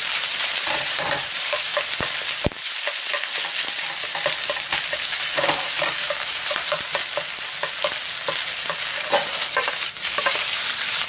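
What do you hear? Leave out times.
Rice, sausage and egg sizzling in oil in a frying pan over high heat, while a wooden spatula repeatedly taps, scrapes and stirs through the rice to break it up.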